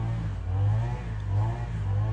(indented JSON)
{
  "title": "Lavacquerie, France - Chain Saw",
  "date": "2015-08-21 10:27:00",
  "description": "Chain Saw near Les Esserres\nBinaural recording with Zoom H6",
  "latitude": "49.68",
  "longitude": "2.10",
  "altitude": "174",
  "timezone": "Europe/Paris"
}